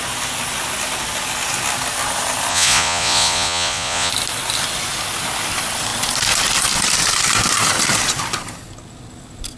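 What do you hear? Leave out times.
Model train running steadily on sectional track, its motor and wheels making an even whirr with light clicks.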